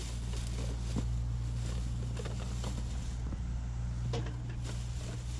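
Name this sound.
vehicle engine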